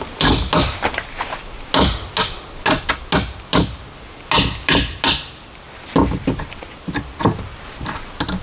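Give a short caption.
Hammer blows on old weathered boards, coming in quick runs with pauses between, as nails are knocked and pried out of the wood with a claw hammer.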